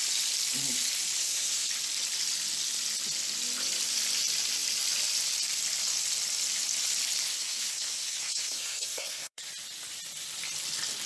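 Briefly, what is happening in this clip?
Whole pot fish shallow-frying in hot oil in a pan: a continuous high sizzle.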